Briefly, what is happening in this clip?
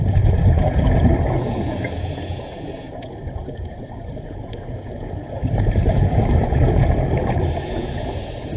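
Scuba regulator breathing heard underwater.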